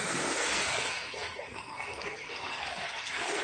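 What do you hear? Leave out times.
Small waves washing gently onto a sandy beach.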